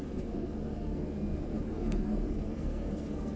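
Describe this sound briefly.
Steady engine hum and road noise of a vehicle being driven.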